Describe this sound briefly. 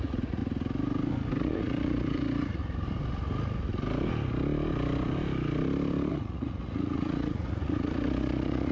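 2020 Yamaha YZ450FX dirt bike's 450cc single-cylinder four-stroke engine running hard on a trail ride, its note holding steady at times and rising and falling again and again as the throttle is worked.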